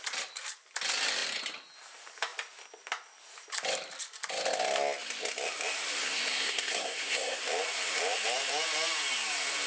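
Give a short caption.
Stihl MS 290 two-stroke chainsaw started on choke: several pulls of the starter cord.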